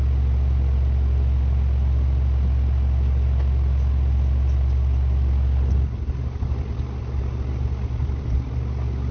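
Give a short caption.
A steady low hum with no other clear sound.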